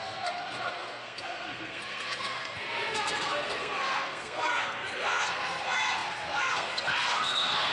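Basketball being dribbled on a hardwood arena court amid steady crowd noise, with several short high-pitched squeaks from about halfway through.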